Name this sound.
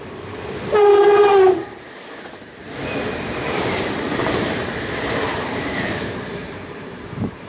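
train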